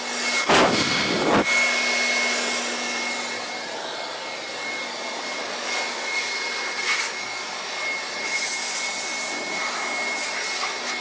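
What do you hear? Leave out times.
Handheld electric dust blower running steadily inside an open desktop computer case: a constant motor hum and high whine over rushing air.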